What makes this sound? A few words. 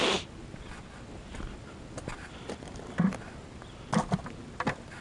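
fishing gear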